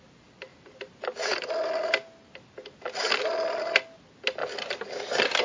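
Rotary telephone dial being dialed three times: each time a few clicks as the finger turns the dial round, then the dial spinning back on its own with a whirring buzz about a second long.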